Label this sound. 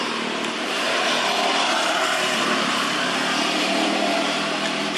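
engine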